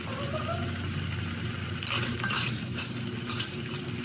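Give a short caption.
Metal ladle clinking and scraping against a cooking pot as thick fish curry is stirred.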